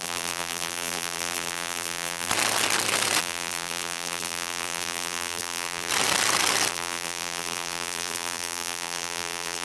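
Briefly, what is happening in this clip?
Top Fuel dragster engines, including the Orange Crate's supercharged nitromethane engine, idling loud and steady with no revving.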